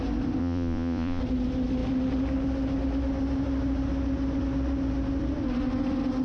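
Quadcopter drone's motors and propellers buzzing in flight, heard close up from the camera it carries. The hum is loud and steady over a rush of air, and its pitch shifts slightly as the drone manoeuvres.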